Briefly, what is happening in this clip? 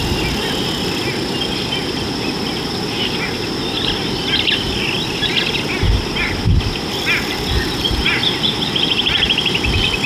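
Wild birds calling outdoors.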